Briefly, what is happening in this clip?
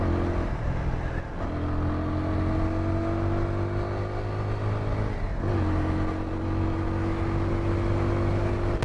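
TVS Apache RTR 200's single-cylinder engine accelerating under way.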